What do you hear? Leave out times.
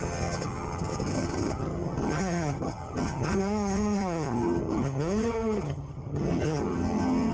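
Yamaha YZ125 single-cylinder 125cc two-stroke engine under riding load, its pitch rising and falling sharply several times as the throttle is opened and closed over the dirt track.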